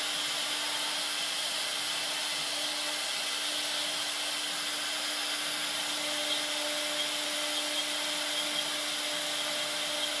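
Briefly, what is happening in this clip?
CNC router spindle running with a steady whine while engraving wood.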